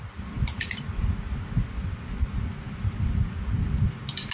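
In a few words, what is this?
spoon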